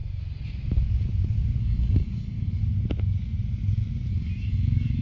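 Low, steady rumble of motor traffic from the street, with a few sharp clicks over it.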